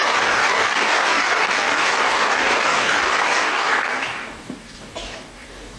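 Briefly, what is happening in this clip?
Congregation applauding after a speaker finishes.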